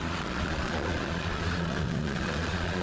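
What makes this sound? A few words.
vehicle engine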